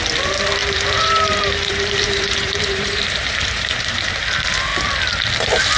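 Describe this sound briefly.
Chopped onions and green chillies sizzling steadily in hot oil in a steel kadai.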